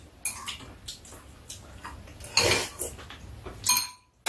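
Metal chopsticks and spoons clinking and scraping against bowls on a metal tray while eating, in scattered light taps, with a louder clatter about halfway through and a short ringing clink near the end.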